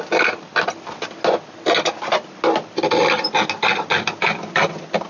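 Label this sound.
scissors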